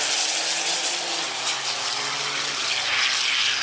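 Two diesel drag trucks at full throttle down the strip, one of them a 12-valve Cummins-swapped Dodge Ramcharger, with a loud engine note and a broad hiss over it. The engine note steps down in pitch twice, about one and a half seconds in and again near three seconds.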